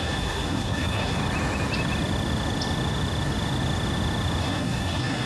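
Outdoor nature ambience: an insect trilling steadily in one high tone, breaking off briefly now and then. A quick run of faint bird chirps comes a second or so in, over a soft background hiss.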